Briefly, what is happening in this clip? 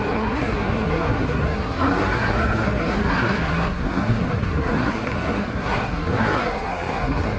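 Small off-road motorcycles, a Yamaha DT50 and a WR125, riding a dirt trail. Their engines rev up and drop back again and again as they change gear, loud throughout.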